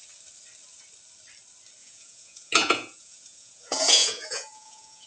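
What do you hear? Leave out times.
Slotted metal spatula stirring and scraping through garlic, onions and shallots sautéing in a metal pan, with a light sizzle underneath.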